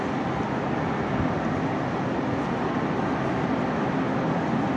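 Steady, even noise of a Chinese conventional passenger train with green sleeper carriages, heard close alongside the carriages.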